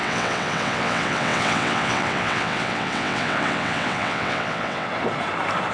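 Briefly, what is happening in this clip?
Intermodal freight train of semi-trailers on pocket wagons passing close by, its wheels running over the rails in a steady rumble and clatter.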